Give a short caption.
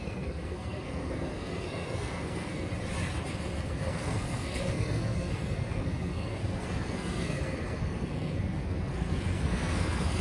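Double-stack intermodal freight cars rolling past: a steady low rumble of steel wheels on rail, with occasional clacks as wheels cross rail joints.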